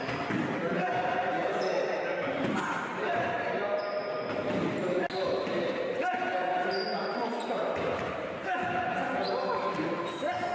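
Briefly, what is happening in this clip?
Boxing gloves thudding on pads and bags, with men's voices shouting over the hits.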